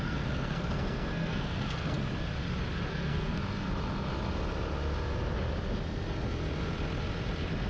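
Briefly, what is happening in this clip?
Yamaha Sniper 150 motorcycle under way at cruising speed. Its engine runs steadily under heavy wind rush on the microphone.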